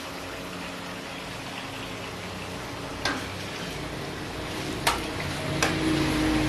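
A large steel pot of paye broth bubbling on the boil with a steady hiss, and ladles and skimmers stirring it. Three sharp metal clinks of the utensils against the pot and steel plates come in the second half, the loudest about four and a half seconds in.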